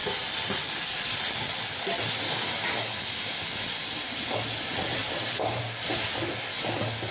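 Diced carrot, tomato and cucumber sizzling in hot oil in a metal pan, with a steady hiss, while a perforated metal ladle stirs and scrapes through them in short strokes.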